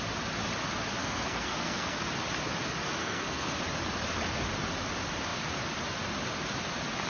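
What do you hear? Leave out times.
Muddy floodwater rushing over and along a washed-out asphalt road, a steady even rush.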